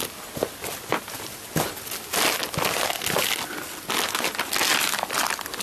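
Plastic baggie crinkling in a hand in irregular bursts, loudest about halfway through and again near the end, among scattered clicks and scuffs as someone gets up and moves.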